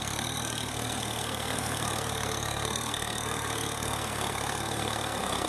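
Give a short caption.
Kubota M6040SU tractor's diesel engine running steadily under load while pulling a disc plough through the soil.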